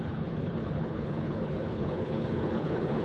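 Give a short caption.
NSW TrainLink Endeavour diesel railcar set pulling into the platform. Its diesel engines give a steady hum that grows louder as the train draws alongside.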